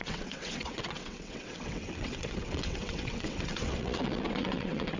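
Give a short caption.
Mountain bike descending a mountain trail: steady tyre and wind noise on the microphone, with frequent sharp clicks and knocks from the bike rattling over the rough ground.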